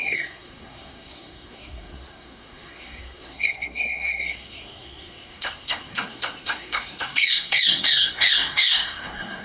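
Indian ringneck parrot calling: a short whistled note, a thin held note, then a quick run of sharp clicks that leads into six loud harsh squawks, about three a second.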